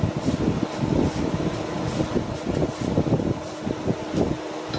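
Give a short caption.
A 200cc minibike engine running roughly on gas poured down the carburettor, with irregular pops.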